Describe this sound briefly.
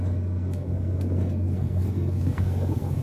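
A fishing boat's engine running steadily, a low even hum, with a few faint clicks on top.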